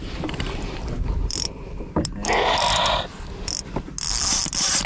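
Fishing reel mechanism clicking and whirring in uneven bursts, loudest about halfway through and again near the end.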